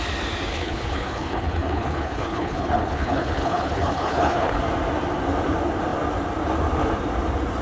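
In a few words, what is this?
tram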